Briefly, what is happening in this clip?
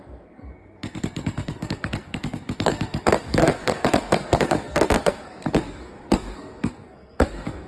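Fireworks going off in rapid volleys of sharp bangs and crackles as multiple shots launch and burst.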